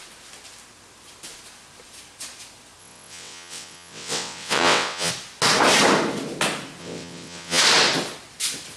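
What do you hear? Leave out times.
Three loud crashing thuds.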